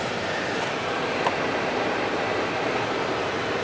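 Steady background hiss with no clear source, with one faint click about one and a half seconds in.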